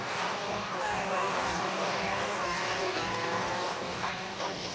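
Several 125cc two-stroke racing kart engines buzzing together, their pitches rising and falling as the karts accelerate and brake through the corners.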